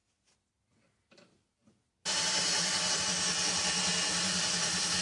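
Cordless drill running steadily at full speed, boring a hole through the cabinet side panel. It starts abruptly about two seconds in, after a few faint handling sounds.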